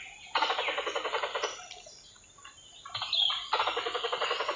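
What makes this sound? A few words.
animal call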